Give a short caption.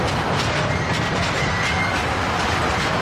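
Freight train hauled by EF-class electric locomotives rolling past.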